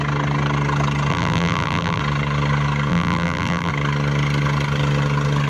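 Helicopter's engine and rotors running with a steady, loud drone built on a low hum, holding level throughout.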